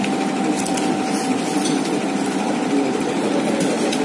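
Steady restaurant room noise: a constant mechanical hum with a faint steady whine, and a few faint clicks.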